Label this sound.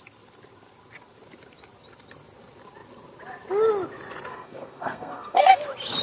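animal call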